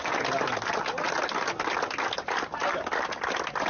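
A crowd of young men applauding, many hands clapping fast and overlapping into a dense, continuous round of applause.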